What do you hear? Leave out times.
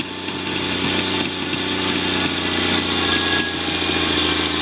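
Diesel engine of a loaded log truck running steadily as it drives a dirt forest road, its pitch drifting slightly, with a steady high hiss over it.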